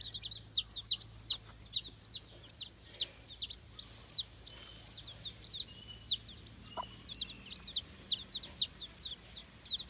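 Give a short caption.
Baby chicks peeping continuously.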